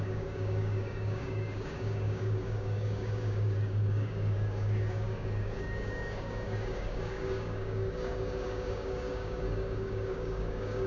Maribor, Slovenska ulica, laundry - cleaning machines
recorded at the open window of a laundry, noisy cleaning machines from the laundry
(SD702, DPA4060)
Maribor, Slovenia, 3 August, ~12:00